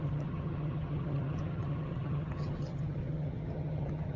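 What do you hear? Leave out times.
Car driving at speed on an open road, heard from inside the cabin: a steady low rumble of engine and tyres.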